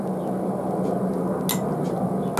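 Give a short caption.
Metal spoon clinking and scraping against a bowl and a glass while soft curd cream is spooned onto a dessert: a handful of sharp, separate clinks over a steady low hum.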